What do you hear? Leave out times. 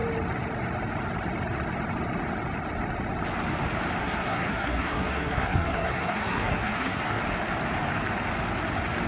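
Steady outdoor background noise: a low rumble of distant traffic mixed with wind on the microphone.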